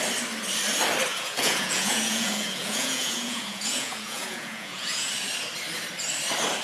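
Two radio-controlled solid-axle monster trucks racing flat out side by side, a steady rush of motor, drivetrain and tyre noise that starts abruptly at the launch, with a wavering drone through the middle.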